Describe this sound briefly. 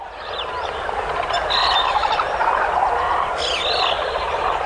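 Dense chorus of many overlapping animal calls chattering continuously.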